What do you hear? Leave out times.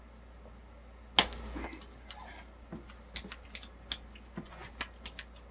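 Scattered small clicks and taps of objects being handled.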